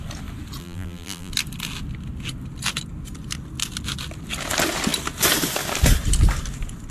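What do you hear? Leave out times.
Scattered metallic clinks and rattles of steel wire mesh and rebar being handled and stepped on.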